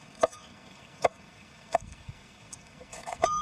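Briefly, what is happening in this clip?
Knife chopping on a cutting board.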